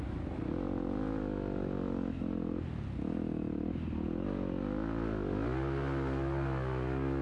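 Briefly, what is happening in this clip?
Dirt bike engine revving, its pitch rising and dropping several times as the throttle is opened and closed.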